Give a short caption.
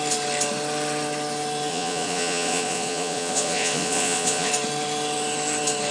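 DRD Rubber CNC die-rubber cutting machine running as its spindle head cuts a sheet of die-ejection rubber: a steady whine of several held tones, with occasional light clicks.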